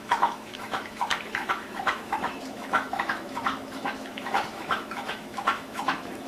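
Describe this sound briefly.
A dog eating soft, wet homemade food from a stainless steel bowl.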